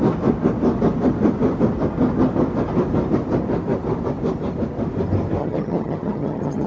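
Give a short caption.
LMS Fowler 3F 'Jinty' 0-6-0 tank engine working a passenger train, its exhaust beating in a fast, even rhythm.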